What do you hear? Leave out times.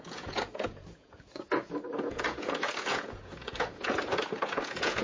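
Clear plastic packaging crackling and rustling as hands pull toy parts out of a cardboard box, with irregular light clicks and clatter of plastic pieces.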